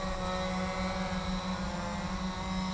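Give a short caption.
Quadcopter's electric motors and propellers running steadily in a hover: a steady buzzing hum whose pitch wavers only slightly.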